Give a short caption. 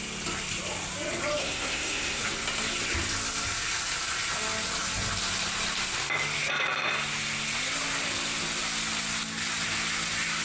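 Food sizzling as it fries in a hot pan, with a utensil stirring and now and then clicking and scraping against the pan.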